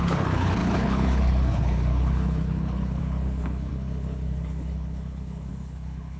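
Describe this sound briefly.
A passing motor vehicle's engine.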